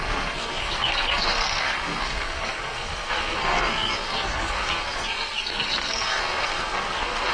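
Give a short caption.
Birds calling with many short, high chirps scattered throughout, over a steady hiss and a low, constant hum.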